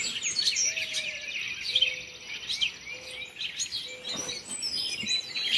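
Dawn chorus: many small birds chirping and singing at once, a dense mix of quick, high overlapping chirps and whistles.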